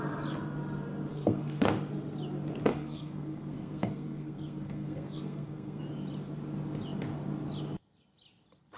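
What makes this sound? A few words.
hand mixer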